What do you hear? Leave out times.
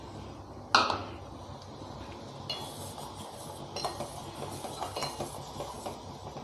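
A steel ladle stirring syrup in a stainless-steel pot and clinking against its side.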